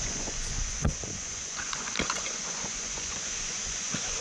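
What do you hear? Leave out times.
Water splashing and sloshing, with knocks and clicks, as a landed rainbow trout is slipped into a mesh keep net hanging in the lake beside a float tube.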